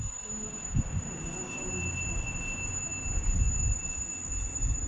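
Alarm clock ringing: a continuous shrill ring with a steady high pitch over a rattling clatter, going to wake a sleeper.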